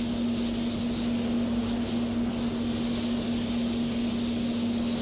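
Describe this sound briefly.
Satajet X5500 spray gun hissing as it sprays water-based metallic base coat, over a steady low hum.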